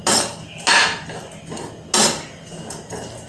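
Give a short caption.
Steel spatula scraping and clanking against a non-stick kadai while stirring chopped cabbage.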